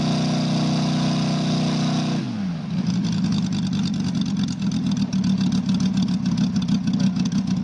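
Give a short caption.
Moki 250cc five-cylinder radial engine of a quarter-scale Hawker Sea Fury model running steadily on the ground.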